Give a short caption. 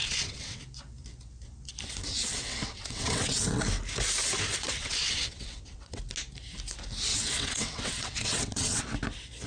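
Colored origami paper rustling and crinkling as it is folded and creased by hand, in irregular bursts with a couple of short pauses.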